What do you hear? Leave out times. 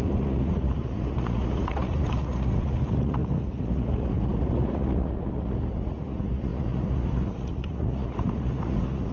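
Mountain bike running fast down a dirt trail, with heavy wind rumble on the microphone, tyre noise on dirt and scattered sharp clicks and rattles from the bike.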